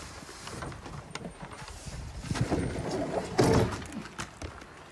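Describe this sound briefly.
Plastic-tubbed Gorilla Carts dump cart being flipped over and set down on its wheels: a few dull thumps and knocks.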